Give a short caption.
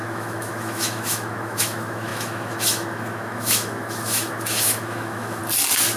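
Butcher's knife slicing through hide and membrane on a hanging deer carcass, with skin being pulled and peeled away.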